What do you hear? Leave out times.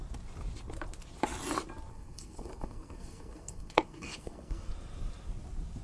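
A knife sweeping sliced carrots off a wooden cutting board into a cauldron. Three sharp knocks of the blade on the board.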